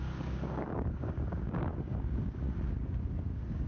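Heavy wind buffeting on the microphone of a moving scooter, over the low rumble of the scooter's engine and the road.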